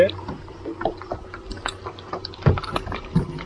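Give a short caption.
Handling noise in a small wooden boat while a fish is reeled in on a spinning reel.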